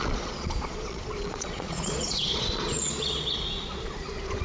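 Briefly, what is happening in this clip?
Carp splashing and sloshing at the pond surface while spawning: scattered small splashes and water knocks.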